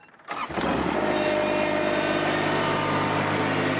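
Toro 3280-D ride-on mower's diesel engine running steadily, its sound starting about half a second in.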